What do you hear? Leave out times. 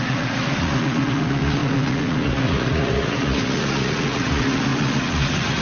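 Gravely zero-turn mower's engine running steadily as the mower drives across the lawn cutting grass, with wind buffeting the microphone in low, irregular thumps.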